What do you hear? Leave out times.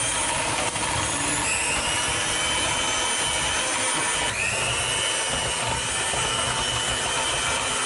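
Electric hand mixer with twin beaters running in a glass bowl, beating butter, sugar and molasses for gingerbread dough.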